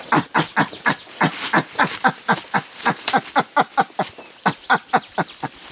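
Young mountain gorillas playing at close range: a rapid run of short, sharp sounds, about four to five a second, that stops shortly before the end.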